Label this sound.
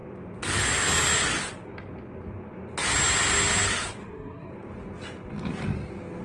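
cordless drill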